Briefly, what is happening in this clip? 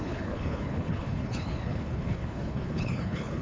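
Gulls calling overhead.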